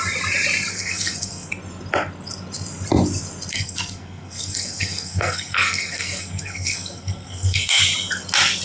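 Handling noises from gloved hands picking wet cotton balls out of a small dish beside a steel kidney basin: about six sharp clicks and light knocks, the loudest two near the end, over faint rustling.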